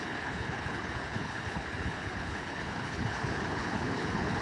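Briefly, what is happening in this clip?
Ocean surf breaking and washing up a flat sandy beach in a steady wash.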